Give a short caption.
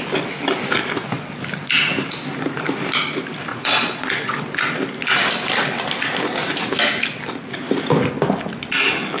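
Close-miked chewing of a bite of beef kielbasa sausage.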